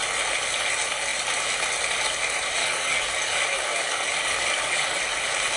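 Studio audience applauding steadily: a dense, continuous patter of many hands clapping.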